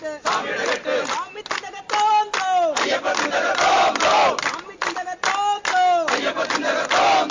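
A crowd of Ayyappa devotees chanting the deity's name together (namajapam) in loud drawn-out phrases that fall in pitch at the end, over steady rhythmic hand-clapping.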